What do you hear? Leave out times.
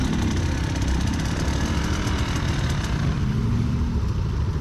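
Enduro motorcycle engine running under way off-road, its revs rising and falling several times as the throttle is worked.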